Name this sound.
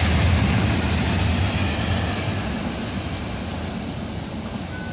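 freight train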